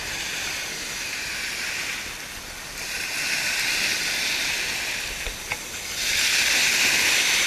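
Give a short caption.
Small sea waves washing and sloshing around the microphone at the water's surface.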